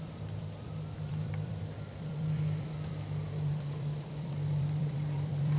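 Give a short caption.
Woodland ambience.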